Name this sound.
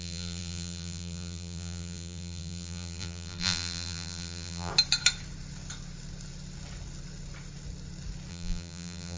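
waffle maker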